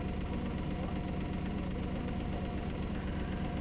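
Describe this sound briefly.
Steady low engine-like hum, like an idling motor, running evenly throughout, with no bird call standing out above it.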